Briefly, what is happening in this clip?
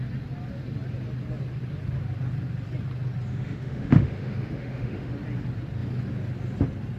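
A vehicle engine idling with a steady low hum.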